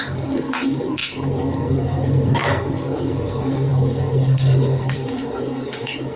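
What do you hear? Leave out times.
Steel spoon clinking and scraping against an aluminium pressure cooker as tomatoes, spices and diced potatoes are stirred in hot oil.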